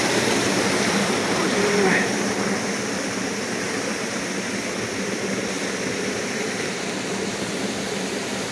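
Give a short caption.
Steady rush of water running and falling down below, slowly growing fainter.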